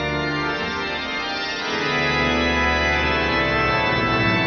Organ concert Marienkirche - 7/7 Organ concert Marienkirche
07 Johann Sebastian Bach_ Prelude D-Dur